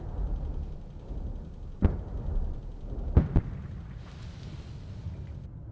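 Battlefield explosions: four sharp blasts over a steady low rumble, one at the start, one about two seconds in, and a close pair about three and a half seconds in.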